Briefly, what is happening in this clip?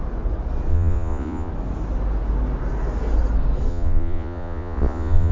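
City street ambience dominated by the steady low rumble of passing traffic.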